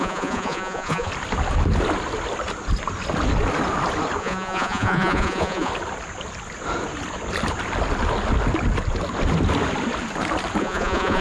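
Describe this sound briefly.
Kayak paddle strokes dipping and splashing in river water.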